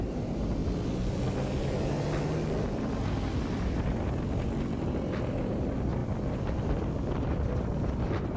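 Motorcycle engine running while riding, under heavy wind noise on the microphone.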